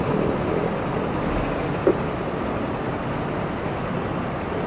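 Steady city traffic noise, an even wash of passing vehicles, with one short click about two seconds in.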